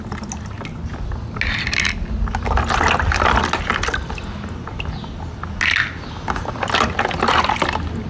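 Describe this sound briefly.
Water splashing and sloshing in a plastic tub as a hand stirs it and lifts small plastic toy animals out, water dripping back off them, in irregular bursts with a few sharp clicks between.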